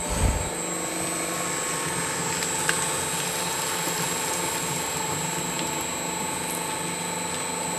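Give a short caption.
Electric paper shredder running steadily, its motor humming as shredded paper is fed through cutters gummed with sticky toy goo.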